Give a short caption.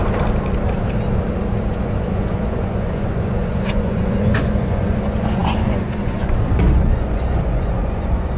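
A vehicle engine running steadily at idle.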